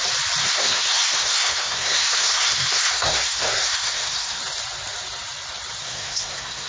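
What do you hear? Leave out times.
Wet bottle-gourd and gram-flour batter sizzling in hot oil in a nonstick frying pan as it is stirred with a spatula.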